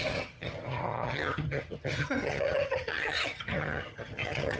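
Pembroke Welsh corgi puppies play-fighting: short puppy growls and high yips in irregular bursts, with light scuffling.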